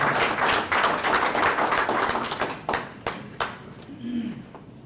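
Audience applauding, the clapping dying away about three seconds in with a few last single claps, followed by faint voices.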